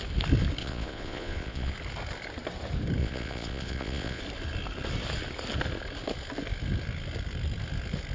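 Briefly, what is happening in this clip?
Mountain bike descending a rough dirt singletrack: a continuous rumble and rattle of the tyres and bike over the trail, with wind on the microphone.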